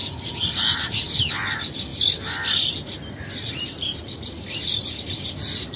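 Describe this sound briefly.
Rapid high chirping calls, coming in repeated quick series, over a steady low background hum.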